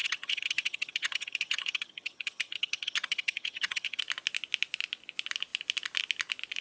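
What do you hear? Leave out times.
Continuous typing on a QK75N mechanical keyboard with stock HMX Pearl switches on an aluminium plate, no foam, and PBT cherry-profile keycaps: a dense, fast run of keystrokes broken by a few short pauses.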